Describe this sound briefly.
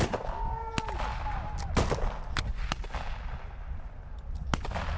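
Scattered black-powder rifle fire from a reenactment skirmish line: many irregular single shots, some sharp and close, others farther off, with shouted voices in between.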